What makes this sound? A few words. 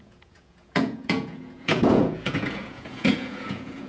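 baking mold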